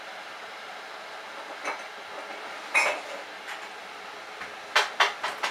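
Bosch Logixx WAS32461GB washing machine's drum turning a small wet load during the early stage of an Easy Care wash: a steady hum, with sharp knocks as the load tumbles, a loud one about three seconds in and four in quick succession near the end.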